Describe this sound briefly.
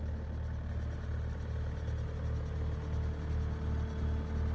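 Bobcat A300 skid steer's 81 hp Kubota turbo diesel idling steadily.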